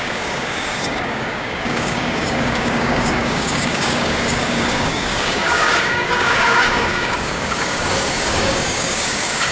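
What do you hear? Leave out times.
Lumber mill machinery running: a steady clatter and rumble of board conveyors and rollers.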